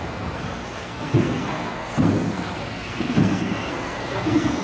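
1/10-scale 2WD electric RC buggies with 17.5-turn brushless motors racing: a steady hiss of tyres and motor whine, with the pitch rising and falling, and about four short thumps spread through.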